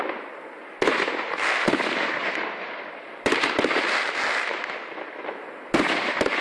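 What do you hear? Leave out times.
Aerial fireworks bursting overhead.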